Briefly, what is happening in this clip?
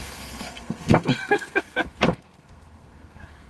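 Cordless drill backing screws out of a metal fridge door in several short whirring bursts, its pitch rising and falling with the trigger, with a few sharp knocks.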